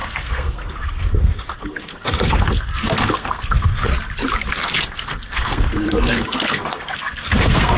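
Water slapping and splashing against the hull of a small outrigger boat in irregular bursts, with wind rumbling on the microphone.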